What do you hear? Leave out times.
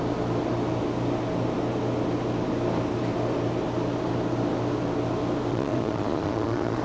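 Steady mechanical hum with a hiss over it.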